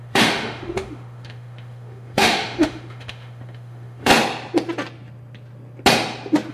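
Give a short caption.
Papa-Dent dent tool striking its steel chisel bit into a metal rocker molding to knock out a heavy dent.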